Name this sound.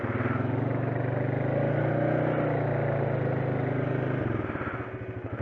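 ATV engine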